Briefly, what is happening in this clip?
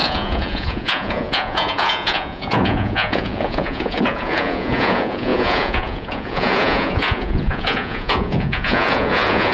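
Irregular knocks, clicks and clatter over a rustling noise, as of objects being handled and set down.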